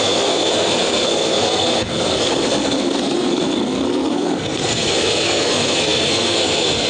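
F/A-18 Hornet jet engines running at high power: loud, steady noise with a high whine, dipping briefly about one and a half seconds in and again near the middle.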